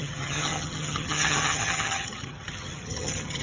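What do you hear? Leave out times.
Cat litter being scooped: a plastic slotted scoop scraping and sifting through clumping litter in a plastic litter box, with granules and clumps spilling into a plastic bin bag.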